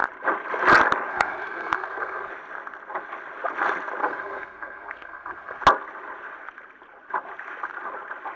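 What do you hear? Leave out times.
Water rushing and sloshing along a kayak as it is paddled through choppy water, with spray hitting the deck.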